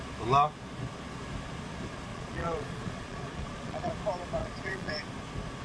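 Steady hum of a Volkswagen car idling, heard from inside the cabin, with a few brief voice sounds, the loudest about half a second in.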